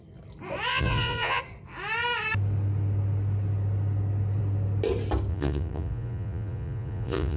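A baby crying in two short bursts, then a steady low hum with a few sharp metal clinks, the loudest as a glass lid is set on the cooking pot near the end.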